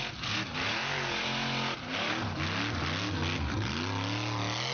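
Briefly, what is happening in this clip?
Formula offroad buggy's engine revving up and down in repeated rising and falling sweeps while climbing a steep dirt hill.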